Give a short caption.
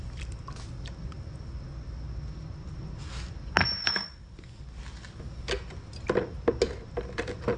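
Freshly cast aluminum ingots handled with steel tongs in a bucket of quench water: water sloshing and splashing.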